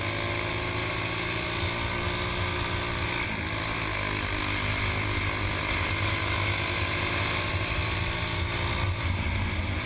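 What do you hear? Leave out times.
Stock four-stroke kart engine running hard, heard from on board.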